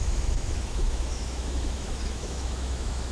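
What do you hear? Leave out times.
Wind buffeting the microphone with a low rumble, over rustling leaves and a few faint high bird chirps.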